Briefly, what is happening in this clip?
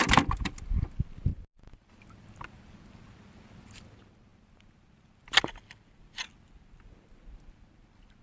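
Shallow water splashing and knocking as a bamboo spear pole pokes about the reef, and a catch is handled into a plastic container.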